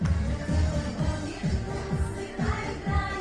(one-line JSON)
{"title": "Russland, Saratov M.S. Nevskij legt ab", "latitude": "51.53", "longitude": "46.04", "altitude": "68", "timezone": "Europe/Berlin"}